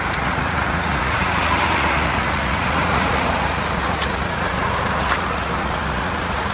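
Mercedes-Benz C220d's four-cylinder diesel engine idling steadily, a low even hum under a wash of outdoor air and traffic noise.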